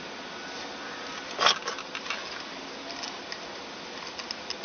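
Small tools and a circuit board being handled on a wooden workbench: one sharp click about one and a half seconds in, with faint ticks and light knocks around it and after.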